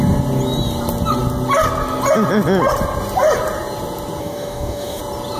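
A dog barking: a handful of sharp barks and high yips in quick succession from about one and a half to three seconds in.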